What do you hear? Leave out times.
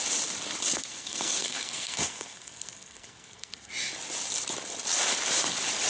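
Rustling of camouflage clothing and gear, with dry leaf litter shifting, as a person moves and handles equipment close to the microphone.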